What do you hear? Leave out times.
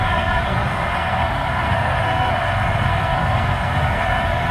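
Electric trailer tongue jack motor running steadily, retracting to lower the trailer tongue and put weight back onto the tow vehicle's hitch.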